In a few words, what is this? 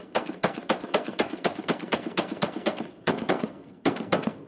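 rifle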